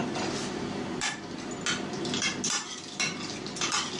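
Ladle stirring garlic brine in a stainless-steel pot, with about six sharp clinks of the ladle against the pot from about a second in.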